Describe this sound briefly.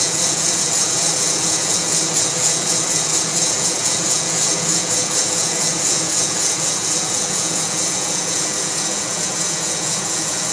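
Fracino Roastilino hot-air coffee roaster running steadily: the blower's even rushing hiss over a low hum, with the coffee beans rattling as they tumble in the glass roasting chamber.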